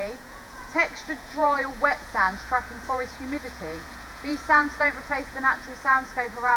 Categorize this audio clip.
Soundscapes > Nature